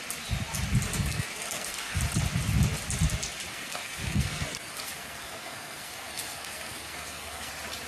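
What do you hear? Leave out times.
Steady rain falling, with fine drop patter on standing water and nearby surfaces.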